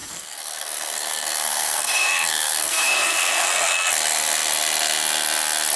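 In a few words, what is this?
rotary hammer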